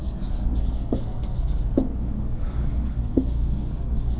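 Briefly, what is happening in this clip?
Handwriting: a run of irregular light taps and scratches of a pen, marker or chalk, over a steady low room hum.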